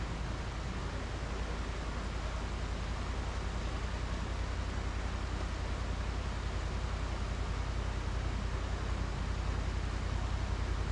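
Side-by-side UTV engine idling while stopped: a steady low rumble under an even hiss.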